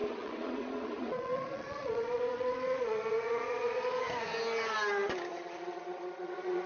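Superbike engine running at high revs as the bike accelerates up the straight, its note climbing with a couple of brief dips as it shifts gears. The pitch drops quickly as it passes about five seconds in, and then carries on lower as the bike moves away.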